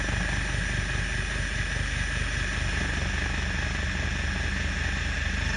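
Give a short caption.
DIY electric skateboard's belt-driven brushless motors spun up by the throttle with the wheels running free: a whine rises in pitch, drops briefly.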